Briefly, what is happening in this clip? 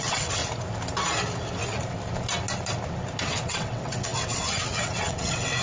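Beaten egg frying in oil in a cast-iron skillet with a steady low sizzle, while a spatula scrapes and taps against the pan in short repeated clusters of clicks.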